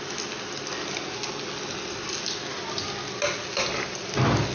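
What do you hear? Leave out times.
Batter-coated okra deep-frying in hot oil in a metal kadai, a steady sizzle. A steel spatula clicks sharply against the pan a few times, and there is a short falling squeak as the pieces are turned.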